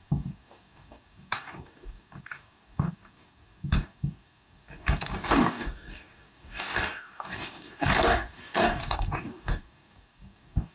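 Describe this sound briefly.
Hands handling an RC buggy's plastic body shell and fittings: scattered small clicks, rustles and knocks.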